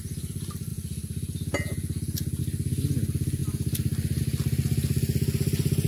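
A small engine running with a steady, fast beat that slowly grows louder, with a few faint clicks over it.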